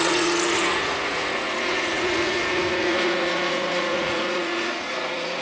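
Radio-controlled model aeroplane's motor and propeller droning overhead in one steady pitched note. The note slides down a little at the start, then holds while it slowly grows fainter.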